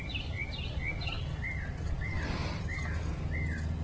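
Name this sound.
bird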